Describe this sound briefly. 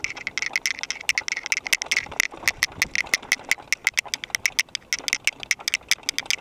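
Mountain bike clattering and rattling over a rough dirt trail, heard through the rider's action camera: a dense run of fast clicks and rattles.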